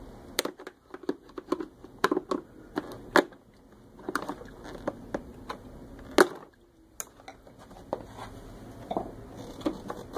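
Two flathead screwdrivers prying a hose retainer out of a Rug Doctor carpet cleaner's plastic housing: irregular clicks, taps and scraping of steel on plastic, the loudest click about six and a half seconds in.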